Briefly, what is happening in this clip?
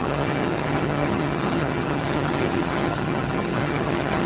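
Star Ferry's engine running under way.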